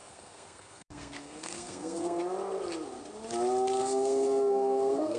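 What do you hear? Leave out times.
Spotted hyenas calling while squabbling over a carcass.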